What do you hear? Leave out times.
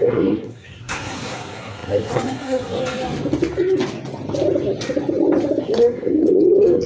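Domestic pigeons cooing over and over in a loft, low throaty pulsing calls that run on nearly without pause.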